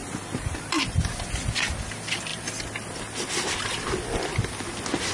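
Two sharp metal clinks of mess tins and food tins being handled, about a second in and again just under a second later, then soft rustling of gear and clothing.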